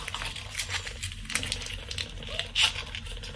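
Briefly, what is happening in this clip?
Mother cat licking a kitten's fur: a run of small wet clicks and smacks over a steady low hum.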